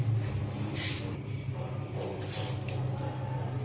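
Mustard seeds sizzling in hot sesame oil in an aluminium kadai, heard as short spells of hiss over a low steady hum.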